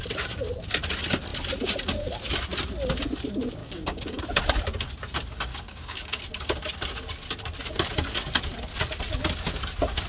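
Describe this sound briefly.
Domestic pigeons cooing, repeated low wavering coos on and off, with scattered clicks and rustling throughout.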